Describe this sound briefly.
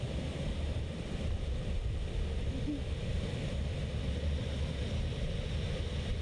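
Loud, steady rushing of water pouring over a small ledge waterfall into shallow river rapids, with a strong low rumble.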